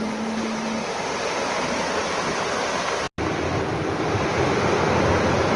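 Loud, steady rush of stream water over rocks, starting suddenly just after the start and breaking off for an instant near the middle.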